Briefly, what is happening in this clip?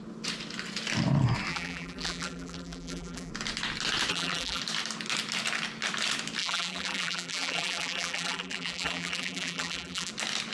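Off-camera rummaging while someone searches for a tool: rustling, crinkling and small clattering of objects being handled.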